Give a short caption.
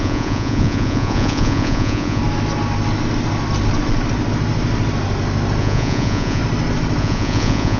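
SAME Silver 90 tractor's diesel engine running steadily under load as it pushes a snow plough blade, heard from inside the cab.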